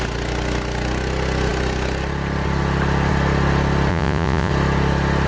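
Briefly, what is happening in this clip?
A large circular-blade table saw ripping santol wood, its engine drone running steadily while the blade cuts along the plank.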